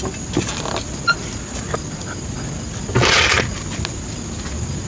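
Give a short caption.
Metal clicks and clanks from a floor jack and jack stands being worked under a car.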